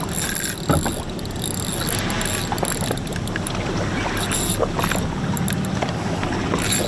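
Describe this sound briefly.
Boat engine running low under wind and water noise.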